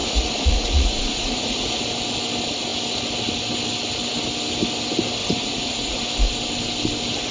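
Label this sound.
soldering iron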